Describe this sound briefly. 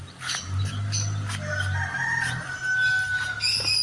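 Chickens calling.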